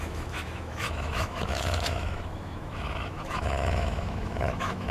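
English bulldog panting close by, with heavier breaths about three and a half seconds in and near the end.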